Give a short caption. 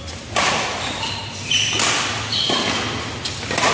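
Doubles badminton rally in a reverberant indoor hall: repeated sharp racket strikes on the shuttlecock and thuds of players' feet on the court.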